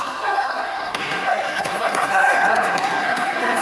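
A futsal ball being kicked and struck on a sports hall floor, several sharp knocks a second or so apart, under the shouts of players and spectators echoing in the hall.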